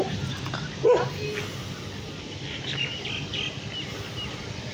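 A village dog barking at a person on foot while chasing him. The tail of a run of barks sounds at the start, followed by one more sharp bark about a second in.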